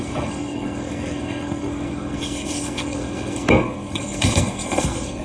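Pen scratching faintly on paper on a wooden table, with one sharp clack about two-thirds of the way through and a few lighter knocks after it. A steady low hum runs underneath.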